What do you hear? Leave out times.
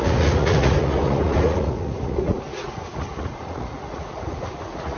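Coach wheels of the moving 22717 Rajkot–Secunderabad Express clattering and rumbling over the rails, heard from inside the train.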